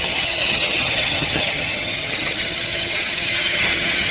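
Steady background hiss with a thin, high, steady whine and a faint low hum, and no distinct events.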